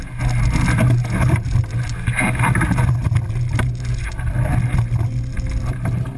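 Knocks and scrapes on an aluminum canoe hull as a paddler climbs in and pushes off, over steady wind rumble on the camera microphone.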